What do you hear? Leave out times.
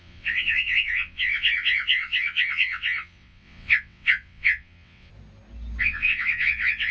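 Caged yellow-vented bulbul (trucukan) singing loudly and vigorously.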